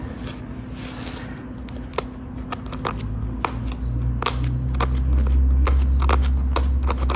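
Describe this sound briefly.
Pressure flaking heat-treated Flint River chert at a notch: a string of sharp, irregularly spaced clicks and snaps as small flakes pop off under the flaking tool.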